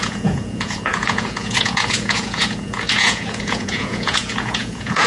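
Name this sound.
plastic packaging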